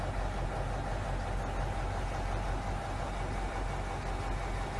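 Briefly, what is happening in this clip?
Heavy truck engine running at a steady pace: a constant low drone with a steady whine over it.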